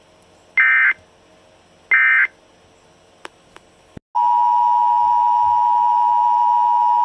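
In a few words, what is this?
EAS alert tone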